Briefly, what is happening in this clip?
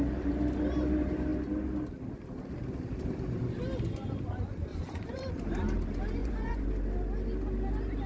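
Busy street sounds.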